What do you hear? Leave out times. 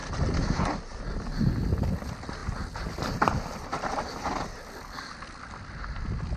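Mountain bike descending a dirt forest trail: wind buffeting the microphone over the rolling of knobby tyres on dirt and leaves.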